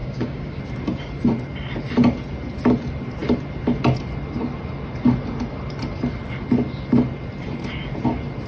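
A cat gnawing on a chair's rounded wooden arm, its teeth knocking and scraping on the wood in short clicks about twice a second.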